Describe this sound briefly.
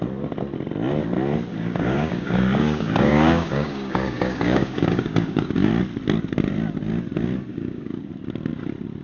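Trials motorcycle engines being ridden in wheelies, revs rising and falling with throttle and clutch, with clattering from the gravel track.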